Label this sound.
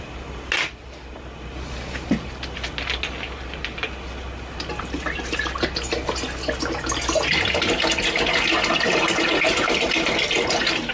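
pouring water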